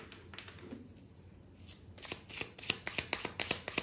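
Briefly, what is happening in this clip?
A deck of oracle cards being shuffled by hand: two long runs of quick, rapid card-edge flicks. Later a few louder taps and slides as cards are laid down on a tabletop.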